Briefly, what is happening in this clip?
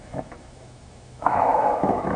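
Scattered clicks, knocks and rustling of hand work with tools and wires inside a heat pump's control panel.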